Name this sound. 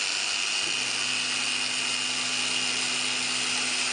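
polisher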